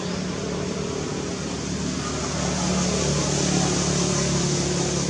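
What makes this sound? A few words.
motor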